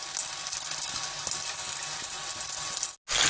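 Whole boiled eggs sizzling softly in hot oil in a pan, a fine steady crackle. The sound breaks off for an instant near the end.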